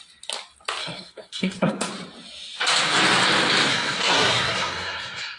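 A metal-framed chain-link cage gate being pulled shut: a few knocks and clicks, then a loud scraping rattle for about two and a half seconds that peaks and fades.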